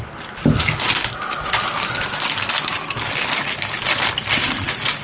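Thin clear plastic bag crinkling and rustling as a white plastic model car body is handled in it and worked out of it, with one sharp knock a little under a second in.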